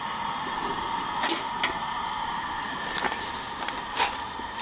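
A handful of short, sharp clicks and knocks as cookware and items are handled on a propane camp stove set on a metal grate, over a steady faint hum.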